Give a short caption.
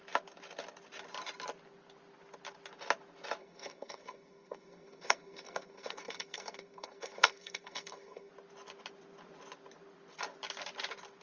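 Greyboard pieces, a plastic ruler and craft tools being handled on a cutting mat: irregular taps, clicks and short scrapes, over a faint steady hum.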